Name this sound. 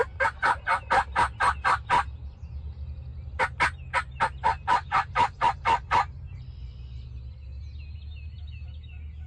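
turkey call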